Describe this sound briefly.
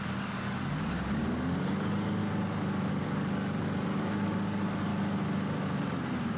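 Caterpillar D6 bulldozer's diesel engine running while blading a road, its pitch rising and dropping several times as the engine speeds up and slows down.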